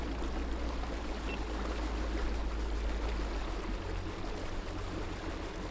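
Lake water sloshing and trickling against a bass boat's hull over a steady low rumble from the outboard idling, trimmed all the way down. The low hum thickens about three and a half seconds in.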